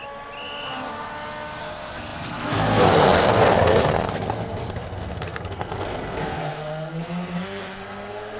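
A Rally1 hybrid rally car's turbocharged 1.6-litre four-cylinder engine at full throttle. It is loudest as the car passes close by about two and a half to three and a half seconds in, with a rush of tyre and road noise, then its pitch climbs again as it accelerates away. Two short high beeps sound near the start.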